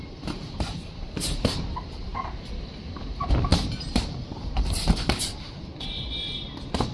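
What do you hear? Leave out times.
Boxing gloves landing in irregular sharp thuds and slaps, with shuffling footwork, during a sparring bout.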